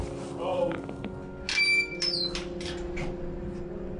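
Low sustained background-score notes, with a brief high-pitched vocal sound about two seconds in.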